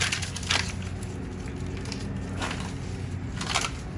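Puppies play-fighting, with a few short crinkling, crunching scuffles about a second in, near the middle and near the end.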